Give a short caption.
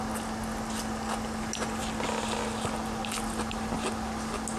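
Close-up chewing of stir-fried noodles, with scattered wet mouth clicks and smacks. A steady low hum runs underneath.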